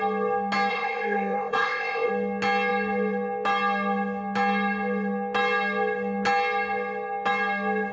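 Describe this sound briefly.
Bronze church bell, cast in 1658 and sounding G-sharp, swinging and ringing.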